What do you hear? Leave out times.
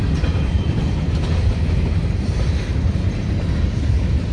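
Norfolk Southern mixed freight train's tank cars and covered hoppers rolling past, their steel wheels on the rails making a steady low rumble.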